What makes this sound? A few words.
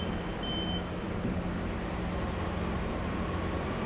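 traffic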